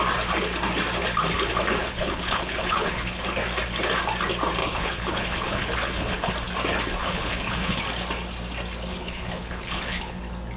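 Water pouring out of a 3-gallon jug into a plastic hydroponics bin as it is refilled, a steady splashing pour that dies away near the end.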